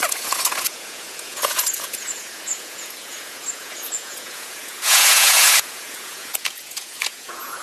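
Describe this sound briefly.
Hand work with a knife and a machete on wood and bamboo: scattered cuts, taps and knocks.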